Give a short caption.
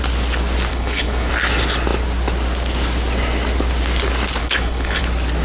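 Close-miked chewing and biting of fried chicken.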